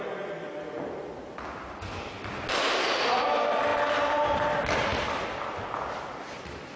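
Players' voices shouting during an indoor cricket game, breaking out suddenly about two and a half seconds in and fading away, with a few thuds before it.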